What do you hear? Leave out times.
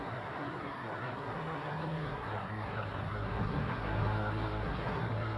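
Truck engines droning on a steep hill road.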